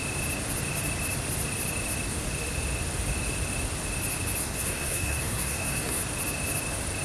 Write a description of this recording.
Ambiente nocturno en el campo de Vilanova.